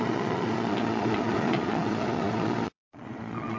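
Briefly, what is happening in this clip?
Heavy diesel machinery running steadily: a Caterpillar E200B hydraulic excavator digging, and a Hyundai dump truck driving.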